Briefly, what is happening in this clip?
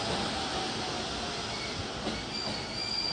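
JR Chuo-Sobu Line local commuter train pulling into the platform and braking to a stop. It comes in with a few sharp knocks from the wheels over the rails.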